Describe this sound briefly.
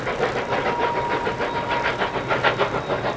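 Distant exhaust of narrow-gauge K-36 steam locomotive 487 working steadily as it approaches, a continuous rhythmic chuffing.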